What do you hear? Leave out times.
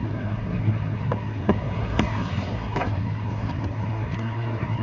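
Truck engine running steadily, heard from inside the cab while driving over a potholed road.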